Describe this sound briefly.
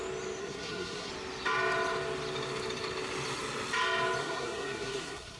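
Church tower bell striking the hour of eleven.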